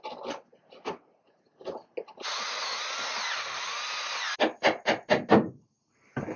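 A few scattered wooden knocks, then a drill boring into a small wooden block for about two seconds. It stops, and about five quick blows from a rubber mallet follow, tapping a dowelled chair leg.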